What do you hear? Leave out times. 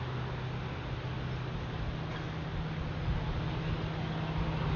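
Diesel locomotive engine running with a steady low drone, growing louder as the train draws nearer.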